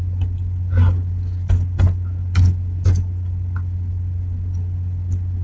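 Computer keyboard keys being typed: about half a dozen separate, unevenly spaced key clicks over a steady low hum.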